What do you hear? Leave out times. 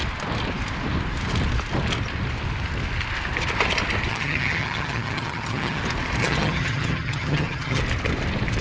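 Mountain bike riding fast over dirt single track: steady wind rush on the action camera's microphone over tyre noise on the dirt, with frequent small clicks and rattles from the bike over bumps.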